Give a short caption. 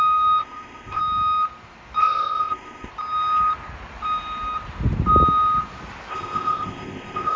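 Backup alarm of a CAT 730 articulated dump truck beeping steadily at an even pace over the rumble of its diesel engine, the truck backing up to be loaded.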